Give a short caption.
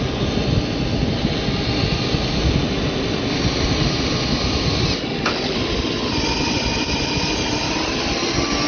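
A toy vehicle's small electric motor running, with a grinding rattle.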